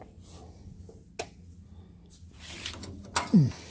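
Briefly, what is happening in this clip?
Bin door of a Cummings Crosa Cut 156-9100 paper shredder cabinet being unlatched and pulled open: scattered light clicks.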